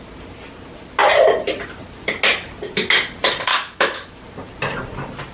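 Mealtime sounds of a person eating with metal chopsticks: a louder noise about a second in, then a quick run of sharp clicks and knocks against the bowl and dishes, thinning to a few lighter taps near the end.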